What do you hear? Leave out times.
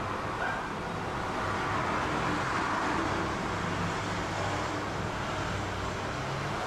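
Steady background noise like road traffic.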